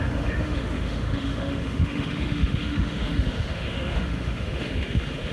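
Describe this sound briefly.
Engine of a small dump truck loaded with soil, running as it drives away along a dirt track, the sound slowly growing fainter.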